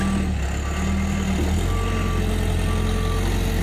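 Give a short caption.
2005 SkyTrak 6036 telehandler's diesel engine running as the machine drives, with its reverse alarm giving evenly repeated short beeps throughout.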